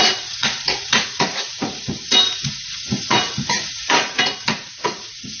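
Metal spoon scraping and knocking against a stainless steel pan while stirring chopped onions frying in oil, with irregular sharp clicks about two a second over a steady sizzle.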